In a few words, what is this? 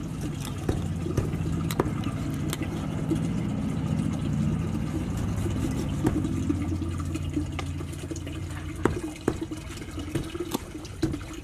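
cleaver chopping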